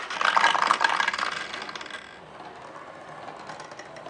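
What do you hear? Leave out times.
Marbles clattering and rolling through a 3D-printed plastic marble run.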